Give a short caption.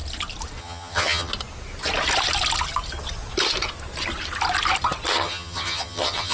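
Water trickling and dripping off handfuls of dressed quail lifted out of a bucket of water, with sharp splashes each time they are plunged back in, several times.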